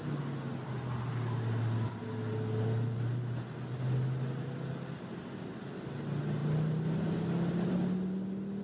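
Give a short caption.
Volvo V50 T5's turbocharged five-cylinder engine, heard from inside the car at full throttle on track: its note climbs and drops repeatedly as it pulls through the gears.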